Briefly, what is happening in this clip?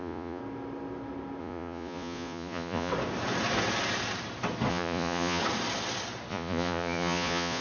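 Automated chain link fence weaving machine running. First a steady hum with a few pitched tones.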